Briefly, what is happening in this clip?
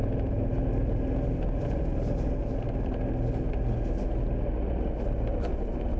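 KTM 1290 Super Adventure's V-twin engine running steadily as the motorcycle rides along a narrow road.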